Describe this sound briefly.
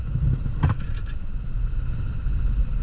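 A car or truck driving on a dirt road, heard from inside the cab as a steady low rumble of engine and tyres.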